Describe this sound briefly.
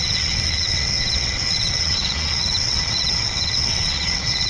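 Crickets chirping in a steady night chorus: one continuous high trill.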